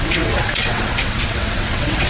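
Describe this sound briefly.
Light metal clicks and clinks of a brake caliper being fitted over the pads and bracket.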